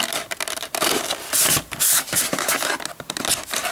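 Scissors cutting through the cardboard and plastic of a blister-pack toy package: several separate snips with scraping and rustling of the card between them.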